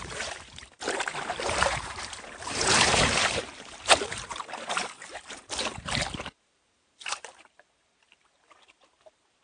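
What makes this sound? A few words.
kayak paddling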